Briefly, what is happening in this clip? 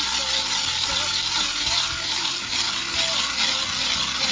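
Hand ice auger being cranked through lake ice, its blades shaving the ice with a steady grinding scrape.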